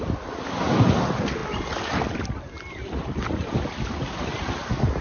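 Small sea waves breaking and washing up a sandy shore, swelling loudest about a second in, with wind buffeting the microphone.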